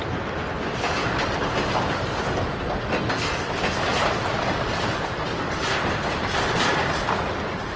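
Diesel-hauled freight train moving through a rail yard: a steady rumble with several sharp clanks from the wheels passing over rail joints in the middle of the stretch.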